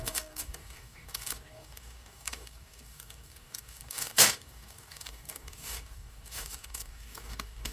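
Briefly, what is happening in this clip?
Machete chopping split-bamboo strips: a couple of single sharp chops early on.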